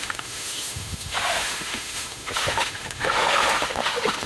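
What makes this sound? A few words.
water splashing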